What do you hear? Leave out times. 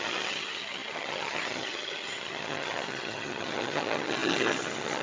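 Double-stack intermodal freight train rolling past close by: steady rumble of container well cars with clickety-clack of wheels over rail joints and some wheel squeal.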